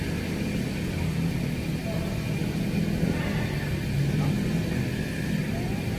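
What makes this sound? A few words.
background rumble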